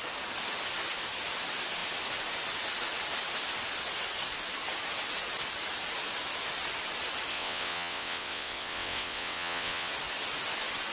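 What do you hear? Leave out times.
Steady heavy rain falling on forest trees and palms, an even, unbroken hiss.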